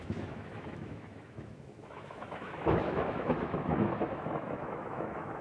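Thunderstorm: rain falling steadily with rolling thunder, and a fresh thunderclap breaking about three seconds in and rumbling on.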